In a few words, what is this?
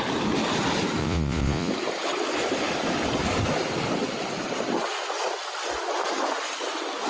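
ocean waves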